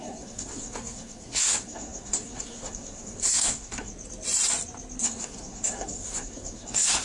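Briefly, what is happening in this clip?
A freshly sharpened knife blade of bearing steel slicing through a sheet of paper held in the hand.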